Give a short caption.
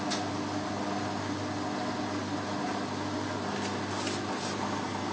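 Beko front-loading washing machine running a cotton wash: a steady motor hum as the drum turns the laundry.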